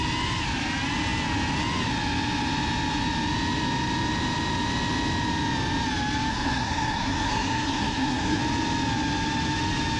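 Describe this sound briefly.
GEPRC FPV quadcopter's electric motors and propellers whining, the pitch wavering and dipping with throttle changes, over a steady rushing noise. Heard from the GoPro mounted on the drone.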